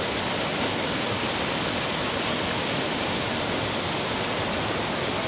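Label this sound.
waterfall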